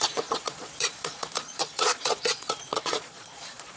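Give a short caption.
Metal spatula clinking and scraping against a metal wok while stir-frying ground beef with chopped tomatoes. The strikes come in several quick runs.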